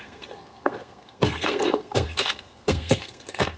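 Paper notebook being handled: irregular soft knocks and rustles of its pages and cover, in small clusters from about half a second in.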